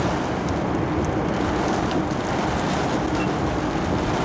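Heavy rain beating on a car's roof and windows, heard from inside the cabin as a loud, steady rush with faint sharp ticks of drops striking.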